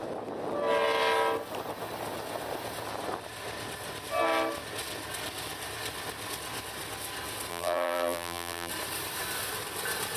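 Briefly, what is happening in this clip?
Leslie RS-5T five-chime air horn on a Norfolk Southern GE C40-9W locomotive sounding four blasts: three brief ones.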